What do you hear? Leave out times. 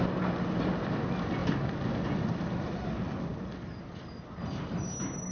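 Scania tipper truck with a drawbar trailer driving past on a dirt road: its diesel engine running with a steady low note, with knocks and rattles.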